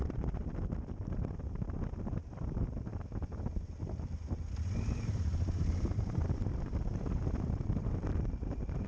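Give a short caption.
Wind rushing and buffeting over the microphone of a moving Yamaha Super Tenere XT1200ES motorcycle, with the bike's engine running underneath.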